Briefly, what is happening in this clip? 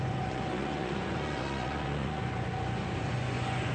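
Motorcycle engine running steadily at low speed amid busy street noise, with a thin steady whine over it.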